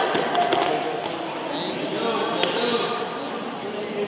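Indistinct voices of spectators and coaches in a gymnasium, with a few sharp thuds from the wrestlers working on the mat, the sharpest one right at the start.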